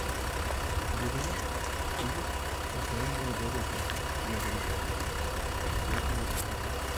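Range Rover SUV's engine idling steadily, with faint voices in the background.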